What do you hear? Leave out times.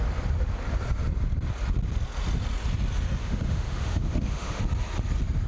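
Wind buffeting the microphone of a camera on a moving bicycle: a loud, unsteady rumble.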